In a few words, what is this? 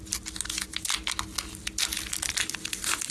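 plastic film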